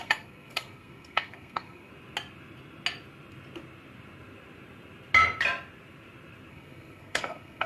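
Spoons knocking and clinking against a bowl and a nonstick wok as minced garlic is scraped in and stirred with a wooden spoon: about a dozen separate taps, the loudest pair about five and a half seconds in.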